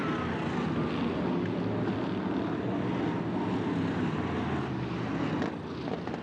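Several BriSCA stock cars racing, their engines running hard together in a loud, steady din that dips slightly about six seconds in.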